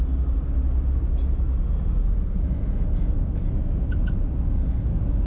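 Steady low rumble of a moving road vehicle heard from inside it: engine and road noise.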